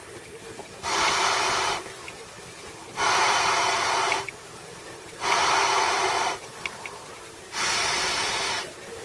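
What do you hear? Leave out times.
Person blowing into an Intex air bed's valve by mouth.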